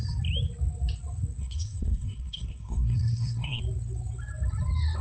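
Wild birds chirping in short calls, with one rising chirp repeated about three seconds apart, over a steady high-pitched insect drone and a low rumble.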